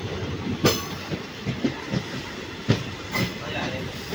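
Passenger train rolling along a station platform: a steady rumble with irregular sharp clacks of the wheels over the rail joints.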